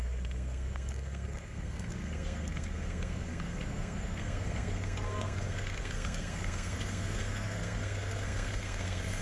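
Four-wheel-drive vehicle driving on a rough, gravelly dirt track, heard from inside: a steady low engine and tyre drone with a constant patter of small rattles and clicks. The drone dips briefly about one and a half seconds in.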